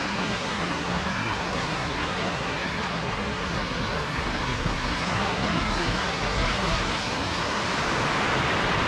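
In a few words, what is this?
ocean surf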